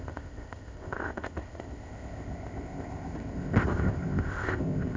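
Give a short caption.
Motorcycle engine running at a steady road pace, heard from the bike with wind rushing past.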